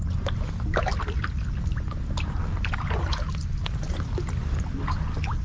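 Kayak paddle strokes through calm water: drips, trickles and small splashes off the blade, with scattered light ticks, over a steady low rumble.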